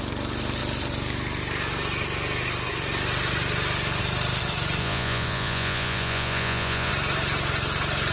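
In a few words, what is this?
lawn tractor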